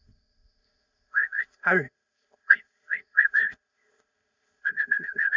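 A person whistling to call dogs: short rising whistled notes, spaced out at first, then a quick run of about six short whistles near the end. A single shouted 'hai' comes about two seconds in.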